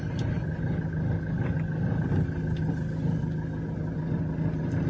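A car running and rolling along a street, heard from inside the cabin as a steady low hum.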